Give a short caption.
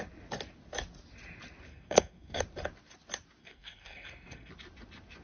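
Guinea pig biting and chewing raw red bell pepper.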